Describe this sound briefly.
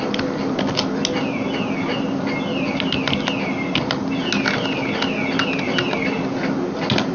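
Typing on a computer keyboard: irregular runs of keystroke clicks with short pauses between them, over a faint steady low hum.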